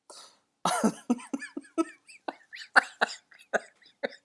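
A man laughing in a quick run of short bursts, starting about a second in.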